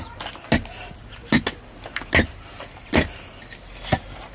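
A tool chopping at wood: six sharp blows, a little under a second apart.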